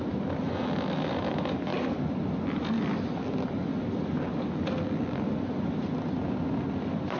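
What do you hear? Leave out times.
A steady low hum, with hands rubbing and pressing on a shirt over the upper back and a few soft clicks.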